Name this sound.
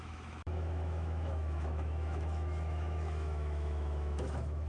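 skid-steer loader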